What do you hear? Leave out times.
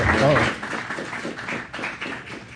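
Audience applauding.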